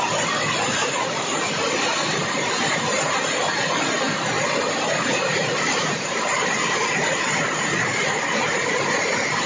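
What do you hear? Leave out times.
Heavy downpour: rain pouring onto the street and splashing, a steady dense hiss.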